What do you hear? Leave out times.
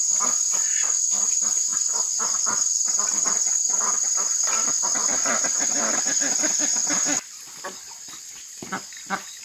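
A steady, high-pitched insect chorus, with irregular knocks and taps underneath.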